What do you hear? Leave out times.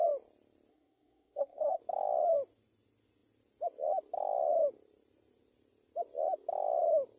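Spotted dove cooing.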